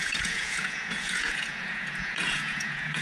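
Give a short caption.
A metal tool poking and raking charcoal briquettes under a grill.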